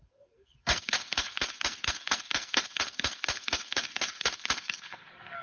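Rifle firing a rapid, evenly paced string of about twenty shots, roughly five a second, starting about a second in and lasting about four seconds, the first shot the loudest.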